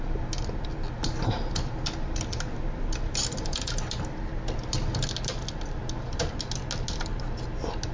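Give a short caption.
Irregular clusters of small sharp clicks and snaps from the joints and panels of an MP-10 Optimus Prime transforming robot figure being handled and folded, over a steady low hum.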